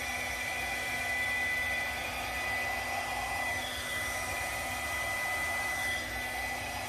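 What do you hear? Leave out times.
Handheld electric blow dryer running steadily, with a constant high whine over its airflow, which swells and fades slightly as it is moved over wet acrylic paint to blow it across a canvas.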